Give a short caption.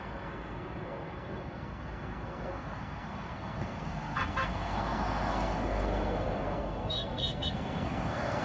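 Road traffic passing on a busy dual carriageway.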